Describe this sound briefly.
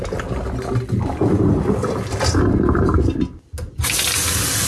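Water splashing into a stainless steel sink.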